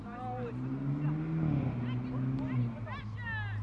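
A motor vehicle's engine humming, its pitch rising and then dropping back just before two seconds in. Voices call out over it at the start and near the end.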